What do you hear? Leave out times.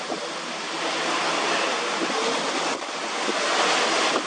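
Wind on the microphone over rushing sea water: a steady noise that swells and fades, with abrupt changes at several points.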